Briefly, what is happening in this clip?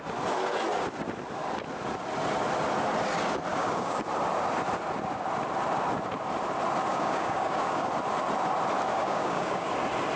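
Wind rushing through the open cabin of a Ford Mustang convertible with the top down, with tyre and road noise, driving at speed.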